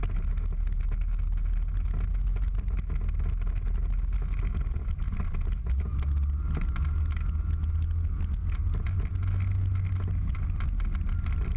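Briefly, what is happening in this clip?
Car engine running and tyres rumbling over snow and ice, heard from inside the cabin as a steady low drone with small rises and falls in engine pitch.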